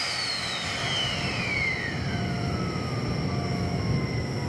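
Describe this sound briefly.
D51 200, a 2-8-2 steam locomotive, running with its train, under a steady high-pitched whine.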